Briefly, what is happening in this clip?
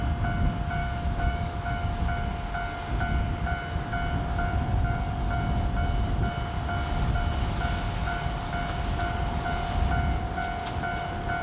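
Diesel freight locomotive running with a heavy low rumble and a steady whine.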